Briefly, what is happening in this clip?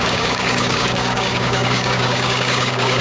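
Bulldozer engine running steadily.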